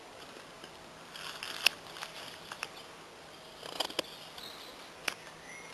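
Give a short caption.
Gary Mills Patriot bushcraft knife carving a notch into a hazel stick.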